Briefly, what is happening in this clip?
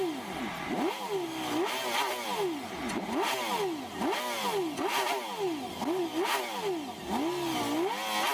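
High-revving car engine revving hard.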